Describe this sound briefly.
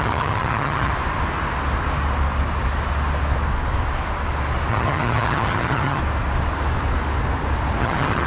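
Steady outdoor background noise: a low rumble with a hiss over it, like distant road traffic mixed with wind on the microphone.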